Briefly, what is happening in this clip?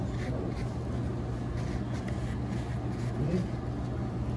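Restaurant room tone.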